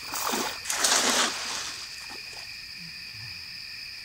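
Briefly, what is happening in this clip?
Night insects trilling steadily in two high tones, with short rustling noises at irregular intervals.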